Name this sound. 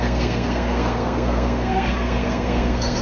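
cat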